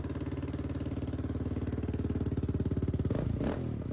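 Yamaha Raptor 660R's single-cylinder four-stroke engine running steadily after its top-end rebuild, with a brief rev about three and a half seconds in.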